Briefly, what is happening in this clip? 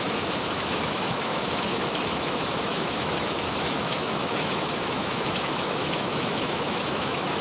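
Steady rain falling: an even hiss with many fine ticks of single drops, unchanging in level.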